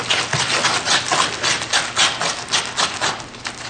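Kitty Hair fiberglass body filler being mixed with hardener: quick, irregular scraping and tapping strokes, several a second.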